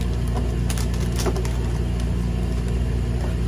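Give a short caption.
A steady low hum, with a few light clicks and knocks as a foam-board box is handled.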